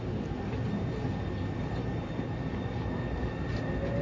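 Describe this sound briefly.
Taipei Metro C301 train pulling out of a station, heard from inside the car: a steady running rumble.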